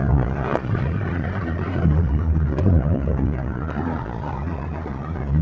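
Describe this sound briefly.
Motorcycle riding at speed on a road: a Bajaj Pulsar 220's single-cylinder engine running under a steady rush of wind and road noise.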